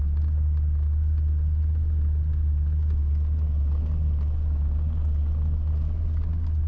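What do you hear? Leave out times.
Toyota Land Cruiser driving through a shallow river crossing, heard as a steady, heavy low rumble of engine and drivetrain with no change in level as it crosses.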